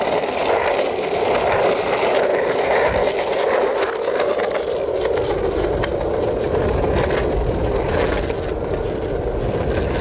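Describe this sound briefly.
Skateboard wheels rolling steadily over rough pavement, a continuous rumble with scattered clicks and knocks from cracks and grit.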